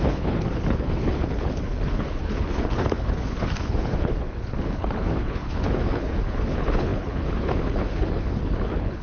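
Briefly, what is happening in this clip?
Wind buffeting a GoPro HERO4 Black's microphone while a Santa Cruz Bronson mountain bike is ridden fast down dirt trail, with steady tyre and trail rumble and the bike clattering over rough ground.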